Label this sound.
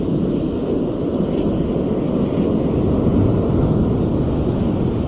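surf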